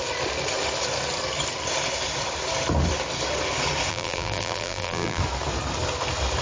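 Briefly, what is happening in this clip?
Cooked basmati rice tipped from a bowl into a pan of vegetable masala: a low steady hiss from the pan.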